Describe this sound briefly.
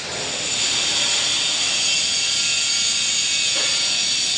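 Short scraping strokes in the joint between granite wall slabs, cutting a space for the filling.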